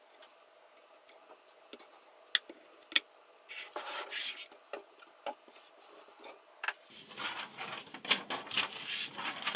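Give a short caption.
Short rubbing, scraping strokes of a kitchen knife blade. A few scattered clicks come first.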